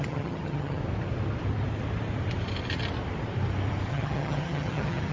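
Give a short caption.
Steady low hum of traffic and idling vehicles outdoors.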